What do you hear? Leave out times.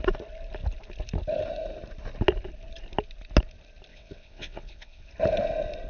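Muffled underwater sound picked up by an action camera in a waterproof housing held at and just below the surface: water gurgling and sloshing around it, with many irregular clicks and knocks against the housing.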